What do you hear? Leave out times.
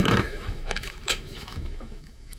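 Clear plastic packaging being handled and pried apart by hand.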